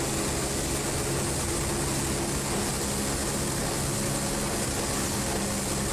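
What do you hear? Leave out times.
PE/PP film washing line machinery running: a loud, steady hum of motors holding several low tones, over a hiss of noise.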